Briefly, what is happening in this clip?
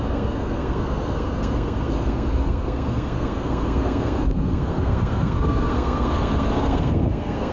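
Street ambience dominated by a motor vehicle engine running nearby.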